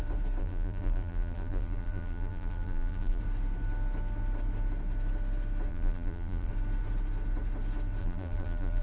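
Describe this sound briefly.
Sany SY35U mini excavator's diesel engine running steadily under work, a low drone with a steady high whine over it.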